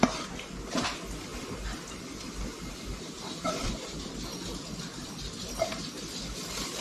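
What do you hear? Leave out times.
Spatula scraping and clinking on a ceramic plate as fried onions and squid are served onto it, a few sharp clinks among quieter scrapes, over faint frying in the pan.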